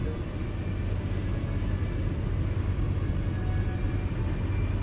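Steady low rumble of a vehicle engine idling, even in level throughout.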